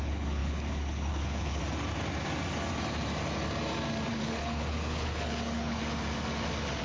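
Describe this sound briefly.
Caterpillar 966H wheel loader's C11 six-cylinder diesel engine running steadily with a loud, low drone. Fainter tones drift slightly up and down in pitch over it.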